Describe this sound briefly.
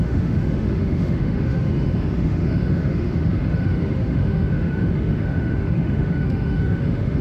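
Inside the cabin of a Boeing 737-800 on approach: a steady deep rumble of airflow and its CFM56-7B turbofan engines, with a faint high whine.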